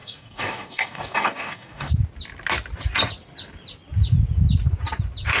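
A long green bamboo pole cracking as it is split lengthwise by hand, four sharp loud cracks, the loudest near the end. A bird chirps over and over in quick succession underneath.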